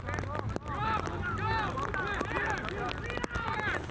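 Rugby players shouting calls to each other during open play, several short voices overlapping, with scattered light ticks over the top.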